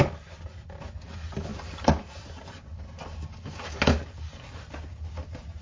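Cardboard shipping box being handled and opened by hand: three sharp knocks about two seconds apart, with cardboard scuffing and rustling between them as the flaps are pulled open.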